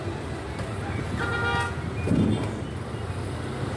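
Street traffic with a steady low engine hum. A short horn toot sounds about one and a half seconds in, and a sudden loud thump follows about half a second later.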